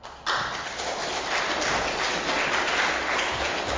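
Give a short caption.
Audience applause.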